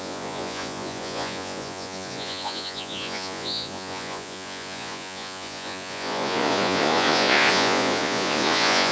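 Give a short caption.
Lakeside ambience.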